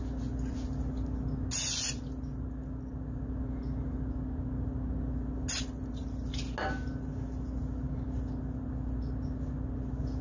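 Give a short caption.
Steady low hum of kitchen room tone.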